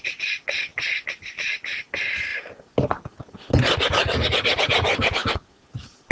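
Pen or stylus strokes scratching on a writing surface: a run of short strokes, a sharp click about three seconds in, then about two seconds of rapid back-and-forth rubbing as the sketched graph axes are erased.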